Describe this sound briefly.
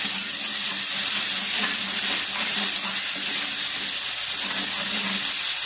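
Tomato, onion and ginger-garlic masala sizzling in oil in a metal pot as the tomatoes cook down, with a ladle stirring and scraping the pot now and then.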